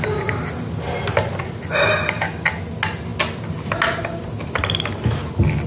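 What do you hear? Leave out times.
Hard plastic multimeter case handled and opened with a screwdriver: scattered small clicks and taps of plastic and metal, with a few brief scrapes.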